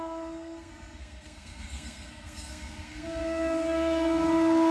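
Indian Railways electric locomotive's air horn sounding as the train approaches. One blast fades out about a second in and a second, longer blast begins about three seconds in. The train's running noise grows louder under it toward the end.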